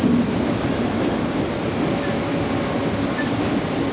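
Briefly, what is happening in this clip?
Munich U-Bahn train running, heard from inside the passenger car as a steady rumble with a few faint ticks.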